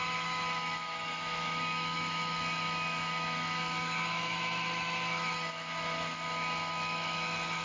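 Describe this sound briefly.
Surface planer (jointer) running with a steady, even whine while beech boards are passed over its cutter block to plane a straight edge. A few brief dips in level break the run.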